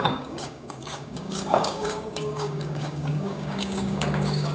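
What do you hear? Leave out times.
Tableware clinking during a meal: scattered light clicks of chopsticks, dishes and glasses on the table.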